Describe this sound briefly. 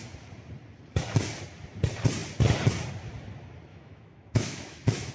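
Aerial firework shells bursting in a steady volley.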